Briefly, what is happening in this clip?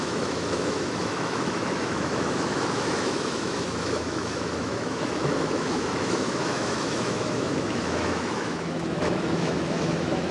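Strong wind rushing over the microphone and choppy river waves, a loud steady hiss.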